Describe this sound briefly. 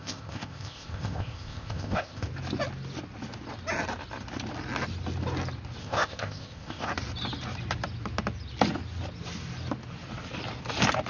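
A cardboard toy box being handled and pried open: scattered crinkles, taps and knocks of cardboard and plastic packaging, over a low steady hum.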